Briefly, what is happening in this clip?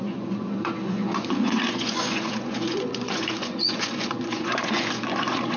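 Vinegar being poured from its bottle into a plastic water bottle, a steady trickle of liquid filling the bottle.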